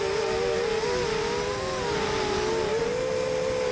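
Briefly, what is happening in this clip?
Quadcopter's Sunnysky 2300kv brushless motors on a 3S battery spinning 5x3x3 three-blade props, making a steady whine.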